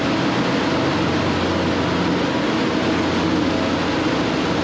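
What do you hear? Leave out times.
Steady loud drone of a tanker's engine room, several steady hums over dense machinery noise. The main engine is stopped; the boilers and auxiliary machinery are running during cargo discharge.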